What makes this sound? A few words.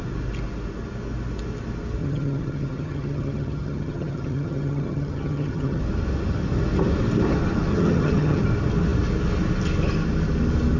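vehicle engine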